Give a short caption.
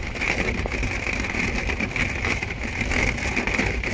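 Rain pattering on a small camper's window, heard from inside: a steady, fine crackle of drops.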